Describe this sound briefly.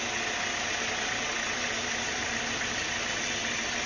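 Band sawmill running, a steady mechanical noise with faint steady tones.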